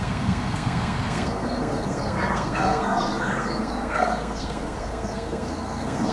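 Small birds twittering: from about one and a half seconds in, many short, high, falling chirps come in quick succession, with a few lower calls recurring about every second and a half. A steady low rumble of outdoor background noise runs underneath.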